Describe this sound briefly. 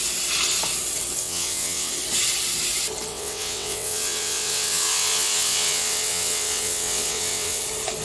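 Fat sizzling in a nonstick pan as pork belly fries in oil and butter.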